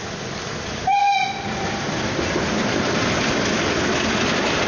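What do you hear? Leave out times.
Narrow-gauge steam train approaching and passing close by.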